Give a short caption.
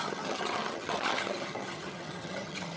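Scattered light knocks and clatters from Ragdoll kittens scampering and playing on a hardwood floor and rug.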